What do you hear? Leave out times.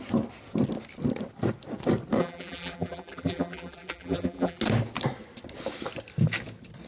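Swiss Army knife blade cutting and scraping through packing tape on a cardboard box: irregular scratches, taps and tape tearing.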